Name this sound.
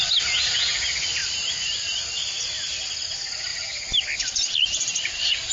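birds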